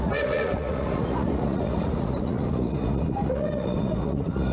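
Narrow-gauge excursion train's passenger car rolling along with a steady low rumble, its wheels squealing high on the rails in several short stretches from about two seconds in.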